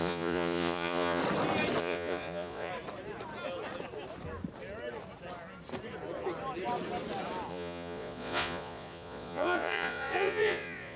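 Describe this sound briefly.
Slowpitch softball field.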